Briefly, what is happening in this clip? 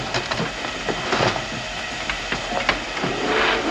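Canister vacuum cleaner running as it is pushed over the floor, with irregular knocks and scrapes.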